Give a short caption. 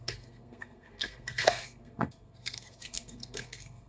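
A small cardboard product box and its wrapping being opened by hand.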